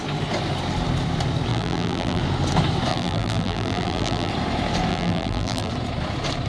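Engines of a tractor and a Toyota Hilux Surf running steadily under load as the tractor tows the Surf out of deep mud, a low even drone.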